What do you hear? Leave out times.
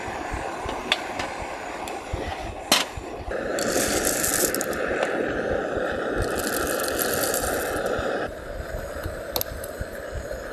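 Holzklotz Epic hand coffee grinder grinding coffee beans as its handle is turned.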